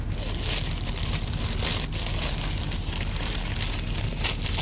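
Plastic bread bag crinkling and rustling in a steady run of small crackles as bread is pulled out of it by hand, over a low steady hum.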